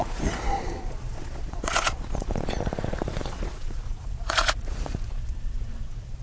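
Single-lens reflex camera shutter firing four times, about two seconds apart, over a faint low rumble.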